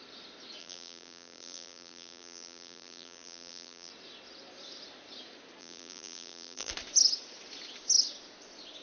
Shaikh Hamad Causeway, Manama, Bahreïn - Novotel Al Dana Resort - Barhain
Novotel Al Dana Resort - Barhain
Ambiance du matin du balcon de ma chambre d'hôtel